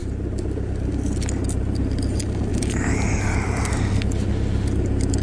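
Utility knife cutting and scraping at a tire sidewall frozen hard in the cold, which makes the rubber slow to give way: small clicks throughout and a scratchy stretch about three seconds in. A steady low hum runs underneath.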